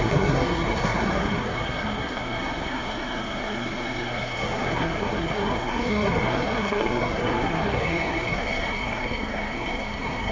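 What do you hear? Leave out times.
CNC sheet-metal folding machine's hydraulic oil pump running steadily, a mix of hum and hiss with a high, steady whine.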